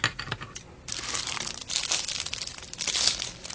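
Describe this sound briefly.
A clear plastic pen wrapper crinkling as it is handled and pulled open, almost without a break.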